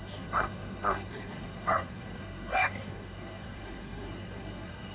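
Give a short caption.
Dachshunds barking at a low-hovering drone.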